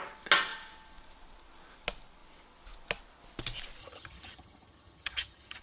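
A ceramic plate and fork knocking and clinking on a wooden table as they are set down and handled: about six separate knocks, the loudest about half a second in with a short ring.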